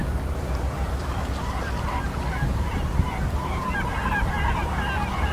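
A flock of birds calling: many short overlapping calls, sparse at first and growing denser from about halfway through, over a steady low rumble.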